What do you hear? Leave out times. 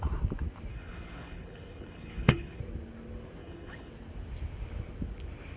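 Handling noise and clicks at a car's fuel filler.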